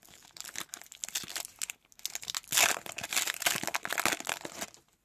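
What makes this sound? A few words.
card pack wrapper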